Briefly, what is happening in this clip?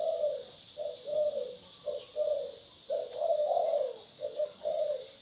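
A young macaque crying.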